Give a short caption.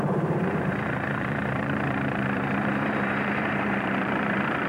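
Helicopters flying past in a display, with fast rotor blade chop over engine noise.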